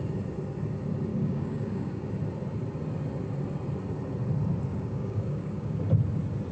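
Steady low rumble of road and engine noise from a moving car, with one brief thump about six seconds in.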